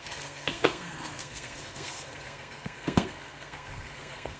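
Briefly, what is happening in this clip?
Plastic courier mailer bag rustling and crinkling as it is opened and cardboard shoe-style boxes are slid out and handled, with a few sharp knocks from the boxes.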